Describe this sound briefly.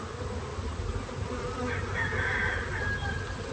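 Honeybees buzzing steadily around an open hive during a frame transfer.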